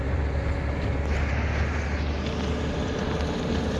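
A car driving, heard from inside the cabin: steady engine and road noise with a low rumble.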